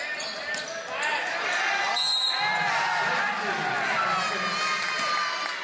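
Basketball game sounds in a gym: sneakers squeaking on the hardwood, the ball bouncing and crowd voices. A short, high referee's whistle sounds about two seconds in, and the crowd noise swells after it.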